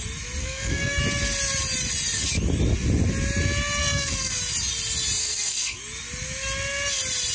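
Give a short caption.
Corded handheld rotary tool cutting off the governor arm of a 5.5 hp small engine.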